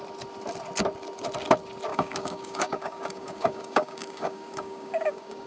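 Old glued-down marine carpet being peeled off a boat hatch panel: irregular crackling and tearing with short squeaks as the adhesive lets go, over a steady low hum.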